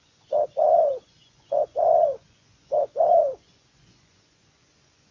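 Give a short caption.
Spotted dove cooing.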